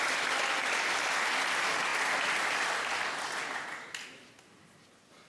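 Snooker audience applauding, the clapping dying away about four seconds in.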